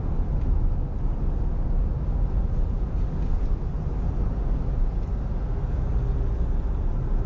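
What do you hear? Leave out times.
Cabin noise of a Nissan Navara pickup at road speed: a steady low rumble of tyres and road, with the 2.5-litre diesel engine droning underneath.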